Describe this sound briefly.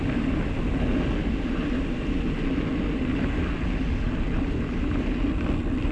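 Wind rush and tyre rumble on a fast descent over a dirt road, a steady noisy roar.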